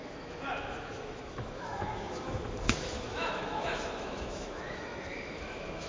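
Boxing-hall ambience: indistinct voices and shouts from ringside over the bout, with a single sharp smack a little before the halfway point.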